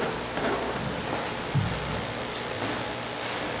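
Steady background hiss of room tone, with no speech, and a faint soft thump a little before the middle.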